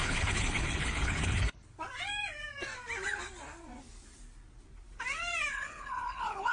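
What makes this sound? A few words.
cat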